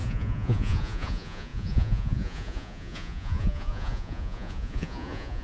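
Uneven low rumble on an outdoor camera microphone, with a few light knocks and faint, scattered voices.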